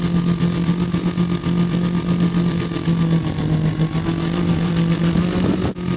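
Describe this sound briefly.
Quadcopter's electric motors and propellers, heard up close from a camera mounted on its frame: a loud, steady buzzing drone whose pitch wavers slightly as the motor speeds adjust.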